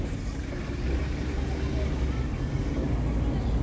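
Steady low rumble of a vehicle running, with street noise and faint voices in the background.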